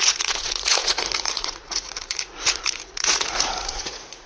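Plastic sleeves on a stack of trading cards crinkling as the cards are handled, in irregular crackles that are busiest about a second in and again just after three seconds.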